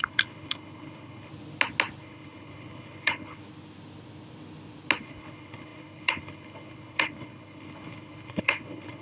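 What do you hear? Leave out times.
Computer mouse clicks placing anchor points with a drawing tool.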